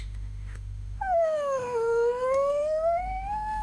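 A voice imitating a door creaking open: one long, drawn-out squeak lasting about two and a half seconds that falls in pitch and then rises again.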